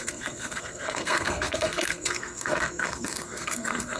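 Small irregular plastic clicks and crinkling of sandpaper as the contacts of a disassembled car power-window switch are handled, ready for sanding to clean a contact plate that shows no continuity.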